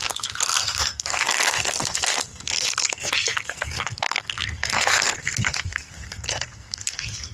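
Irregular crunching and crinkling close to the microphone: a crunchy snack being chewed and its packet handled.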